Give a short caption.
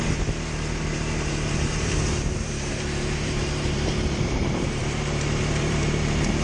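CFMoto CForce 550 EPS ATV's single-cylinder engine running under way on a dirt trail. The engine note rises and falls as the throttle changes.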